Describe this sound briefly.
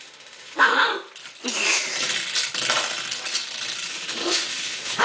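Spring door stopper twanging and rattling as a puppy paws and bites at it.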